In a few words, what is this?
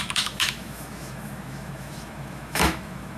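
computer keyboard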